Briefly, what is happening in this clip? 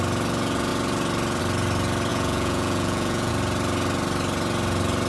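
Outrigger boat's engine running steadily at a constant cruising speed, with a haze of water and wind noise over it.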